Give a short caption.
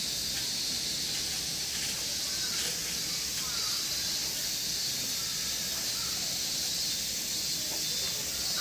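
Steady high-pitched hiss of outdoor ambience.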